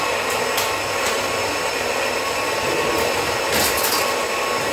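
Small food processor running steadily, its motor mixing a fritter batter of flour, egg and oil on its own. A few brief clicks about a second in and near the end.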